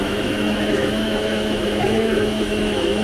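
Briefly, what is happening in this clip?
High-speed countertop blender running at full speed with its tamper worked through the lid, a steady loud motor whine whose pitch wavers slightly as the thick mixture loads the blades.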